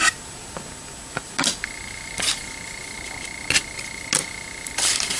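Pieces of cut-out cardboard being handled: a few light, sharp taps and short rustles as they are picked up and moved about, with a faint steady high whine in the background from about two seconds in.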